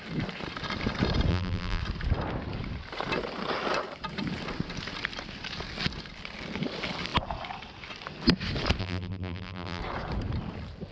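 Wind buffeting the camera microphone while skiing, with skis hissing and scraping over the snow in swells that come and go every second or two. One sharp knock about eight and a half seconds in.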